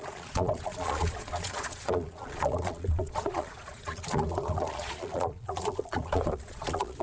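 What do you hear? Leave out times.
Water splashing and slapping against a small wooden outrigger boat on a choppy sea, in irregular surges, with wind buffeting the microphone.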